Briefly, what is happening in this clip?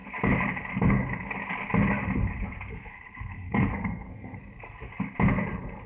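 Fireworks shells bursting overhead.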